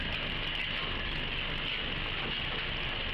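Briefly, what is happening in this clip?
Refrigerator and washing-machine shredder line running with a loud, steady mechanical din, as shredded metal scrap pours off the discharge conveyor onto a pile.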